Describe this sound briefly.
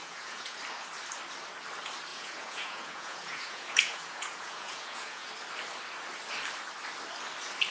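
Close-up wet eating sounds of rice and mutton curry eaten by hand.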